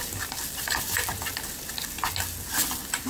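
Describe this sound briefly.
Wooden spoon stirring and scraping a thick tomato-ketchup filling around a small stainless steel saucepan, with many irregular light clicks of spoon on metal over a soft sizzle. The filling is being fried down until no moisture is left and it turns to a stiff paste.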